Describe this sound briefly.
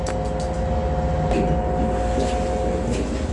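Passenger lift cabin in travel.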